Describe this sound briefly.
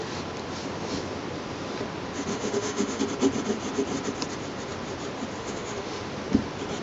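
Graphite pencil scratching on drawing paper in quick back-and-forth strokes while an eye outline is traced and darkened. The strokes come in several short runs, with pauses between.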